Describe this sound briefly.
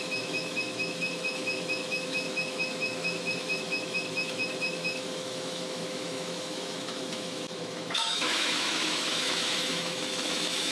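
1 kg Mill City drum coffee roaster running.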